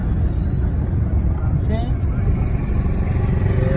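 Steady low rumble of a slow-moving car, heard from inside the cabin, with a short rising call or voice about two seconds in.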